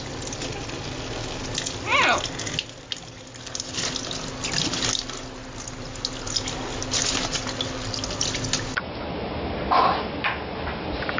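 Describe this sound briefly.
Tap water running into a stainless-steel sink while an Amazon parrot bathes under it, flapping its wings and splashing, with many small splashes over the steady run of water.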